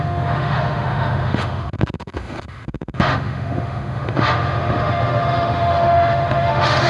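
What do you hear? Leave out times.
Freight train passing behind several diesel locomotives, including a Canadian National EMD SD70ACe: a steady low engine drone with a few steady whining tones.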